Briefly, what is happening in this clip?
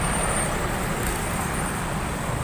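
Road traffic on a hill road: a steady hum of engines and tyres.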